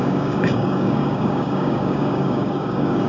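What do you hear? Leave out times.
Steady low background hum with a few short soft noises.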